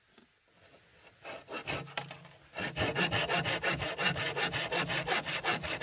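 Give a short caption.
Hand saw cutting through a green bamboo culm with quick back-and-forth strokes, in four bursts separated by short pauses.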